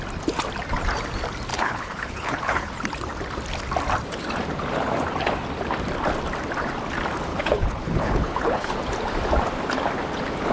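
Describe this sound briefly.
Water splashing and rushing around a kayak under way on a river, with wind buffeting the microphone.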